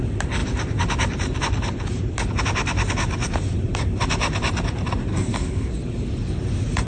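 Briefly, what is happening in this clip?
Metal bottle opener scraping the coating off a scratch-off lottery ticket: faint, rapid scratching strokes with a few sharper clicks.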